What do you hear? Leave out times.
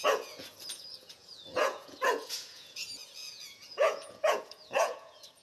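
Golden retriever puppy barking in repeated bursts of two to four short, sharp barks.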